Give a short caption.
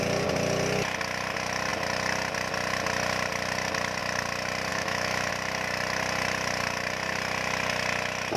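A water pump's engine running steadily, drawing water out of a pond through a suction hose. Its drone changes tone abruptly several times.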